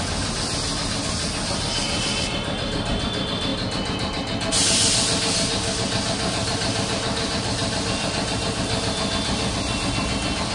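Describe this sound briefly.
Steady hiss of compressed air from a spray gun on an air hose, over a continuous engine-like hum.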